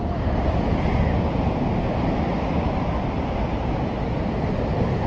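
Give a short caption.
Ocean surf breaking and washing up over the sand at the water's edge, a steady rushing with gentle swells in level.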